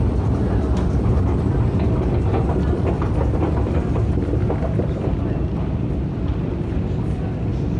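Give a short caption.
Underground station escalator running.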